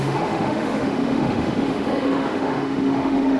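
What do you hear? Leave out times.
Milan metro train standing at the platform after arriving.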